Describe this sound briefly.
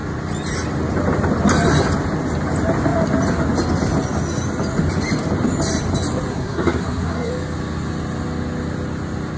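Caterpillar excavator's diesel engine running steadily under load while its bucket tears into a wooden house.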